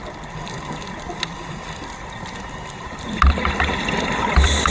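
Underwater scuba recording: after a quiet stretch, a few sharp clicks and low thumps come, then a diver's exhaled regulator bubbles rush near the end.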